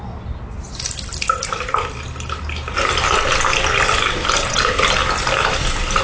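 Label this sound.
water tap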